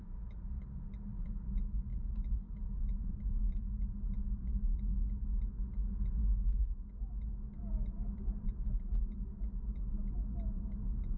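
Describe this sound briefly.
Steady low rumble of a car's engine and tyre noise heard from inside the cabin while driving in city traffic.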